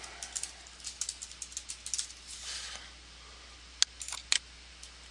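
Computer keyboard keys clicking in a quick run as two words are typed. About four seconds in come three sharper clicks as a mouse button is pressed. A steady low hum runs underneath.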